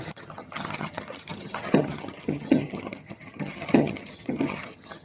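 A spoon working thick, sticky strawberry jam in a steel pan: faint wet handling noise with a few light, irregular clicks of the spoon against the metal.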